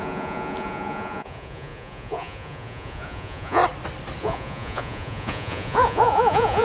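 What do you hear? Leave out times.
An electric multiple unit pulling away.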